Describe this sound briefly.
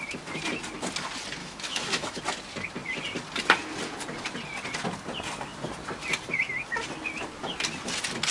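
Young black grouse giving short, curving peeping calls now and then while they peck and move about in fresh willow branches, with many rustles and clicks of leaves and twigs.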